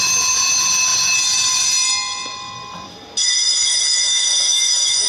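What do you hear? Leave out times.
Electric bell ringing in long, loud peals.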